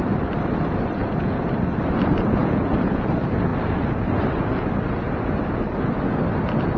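Wind buffeting the microphone of a camera riding on a moving bicycle: a steady, low rushing noise.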